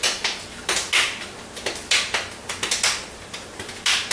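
Two people's hands clapping and slapping together in a clapping game: a quick, uneven run of sharp claps, the loudest about a second in and near the end.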